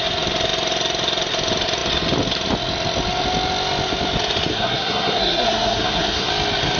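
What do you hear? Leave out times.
A motor vehicle engine running steadily at low road speed, its pitch drifting slightly up and down with the throttle, over wind and road noise.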